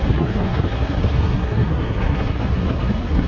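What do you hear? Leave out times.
Sodi rental kart's engine running, heard from a camera mounted on the kart, as a steady dense noise with no break or change in level.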